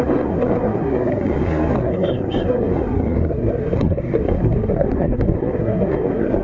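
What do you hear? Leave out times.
Steady wind rushing over the microphone of a moving motorcycle, a Yamaha MT-15, with its engine low underneath.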